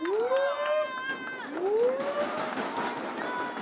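A small crowd of spectators cheering and clapping, with voices calling out over it and two long rising shouts, the first about a quarter second in and the second about two seconds in.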